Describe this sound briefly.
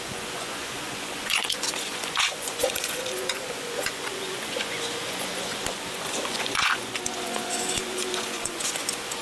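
Irregular light metallic clicks and clinks of hand tools and bolts being handled on top of the engine, with a few sharper clacks among them.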